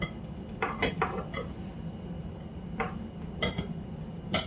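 Scattered faint taps and clicks of kitchen handling around an open electric waffle maker, as a finished waffle is checked and worked loose from the plates.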